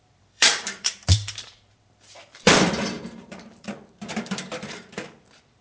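Three hard blows from a golf club against a microwave oven's door, the third the loudest and one with a dull thud, followed by a scatter of smaller clinks and rattles of broken glass and plastic pieces.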